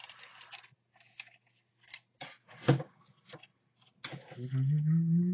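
Steel tape measure being pulled out and handled: rustling, short scrapes and clicks, with one sharp click about two and a half seconds in. Near the end comes a low hum about a second long, rising slightly in pitch.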